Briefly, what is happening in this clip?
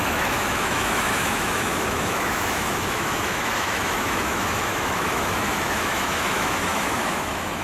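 High-speed passenger train passing at speed on the line beyond the fence: a loud rush of wheels and air.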